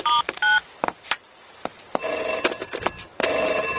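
A few quick telephone keypad beeps as a number is dialled, then a couple of clicks. Then a telephone rings twice, each ring about a second long: the call is ringing through at the other end.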